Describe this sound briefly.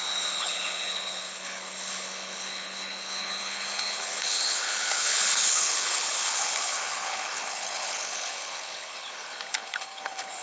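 Radio-controlled model aeroplane's motor and propeller whining steadily as it flies, the pitch dropping as it passes.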